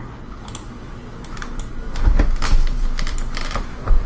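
Irregular run of small clicks from a computer mouse and keyboard being worked at a desk, sparse at first and coming thicker through the second half.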